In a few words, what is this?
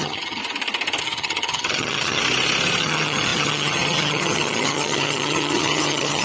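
tractor engine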